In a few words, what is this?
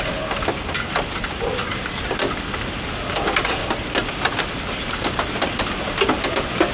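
rain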